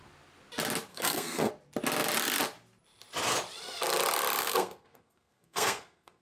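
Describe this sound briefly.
HiKOKI cordless impact driver hammering screws through steel brackets into a plywood box.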